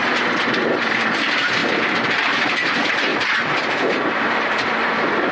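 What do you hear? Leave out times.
Suzuki Ignis Sport rally car at speed on gravel, heard from inside the stripped, caged cabin: steady engine and road noise, with many short ticks of gravel hitting the underbody.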